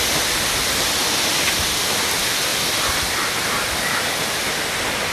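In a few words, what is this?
ambient noise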